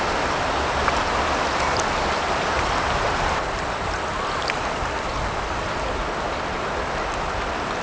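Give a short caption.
Fast-flowing river water rushing over a stony riverbed.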